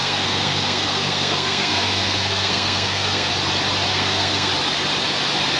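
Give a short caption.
Touchless car wash's high-pressure water jets spraying a car, a loud steady hiss.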